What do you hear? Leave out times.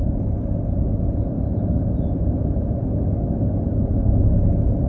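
Steady low rumble of a parked car idling, heard from inside the cabin.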